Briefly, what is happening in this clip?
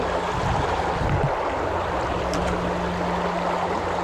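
Shallow river riffle running over stones: a steady rushing and babbling of water.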